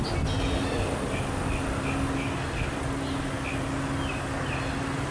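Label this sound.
ambience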